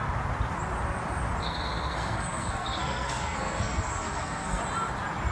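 Outdoor field ambience: a low steady rumble with faint bird chirps, a short call about one and a half seconds in and another about two and a half seconds in.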